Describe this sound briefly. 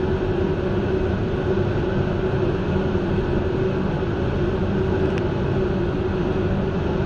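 Steady hum of a standing Intercity passenger train heard from its rear end, with a constant low tone underneath.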